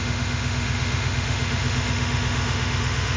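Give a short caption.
Arriva SA106 diesel railbus standing at the platform with its engine idling in a steady low drone.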